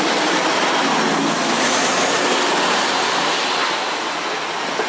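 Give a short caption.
Neoplan touring coaches and cars driving past close by one after another.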